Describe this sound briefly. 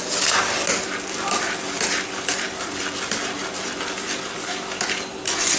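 A wire whisk stirring a thick chocolate batter in a stainless steel pot: soft, irregular swishing and scraping against the metal.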